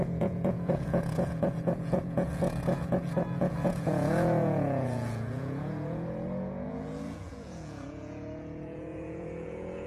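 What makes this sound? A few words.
car engine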